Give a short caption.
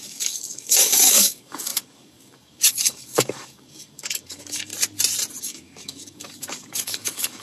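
Masking tape being pulled off the roll in four quick rips, each falling in pitch. Between the rips come quieter rubbing and scraping as the tape is pressed down along the edge of a plastic dashboard panel.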